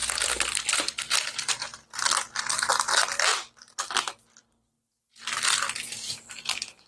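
Plastic packaging crinkling and rustling as it is handled, in three bursts of about a second and a half each, over a faint steady low hum.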